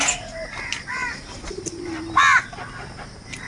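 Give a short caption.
A flock of house crows cawing at irregular intervals, short harsh calls that sometimes come in quick pairs or runs, several of them loud.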